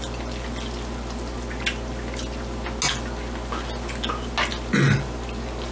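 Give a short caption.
Metal chopsticks clicking and scraping in a nonstick frying pan, a few light clicks over a steady low hum.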